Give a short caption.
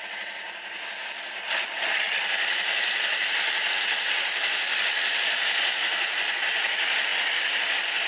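Steady rushing rail and wind noise from a train on the move, recorded from a camera on a DA-class diesel locomotive.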